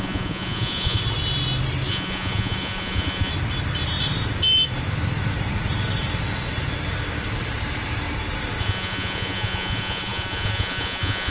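Steady rumble of distant jet airliner engines with a thin high whine running through it. A single sharp knock about four seconds in.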